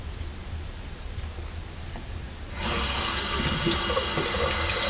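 Bathroom tap turned on about three seconds in, water running steadily into the sink as a safety razor is rinsed under it.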